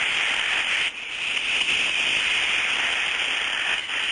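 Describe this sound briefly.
Thermostatic steam trap discharging condensate, heard through an ultrasonic detector.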